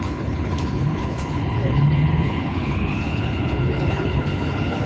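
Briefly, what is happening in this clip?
Dubai Metro train pulling away from a station with a steady low rumble.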